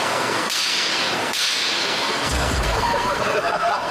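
Two sharp, gunshot-like cracks of blows landing on a man's backside, a little under a second apart. Voices follow near the end.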